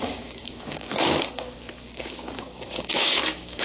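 Sheets of paper manuscript being torn up and crumpled by hand: two loud rips, about a second in and about three seconds in, with faint rustling between.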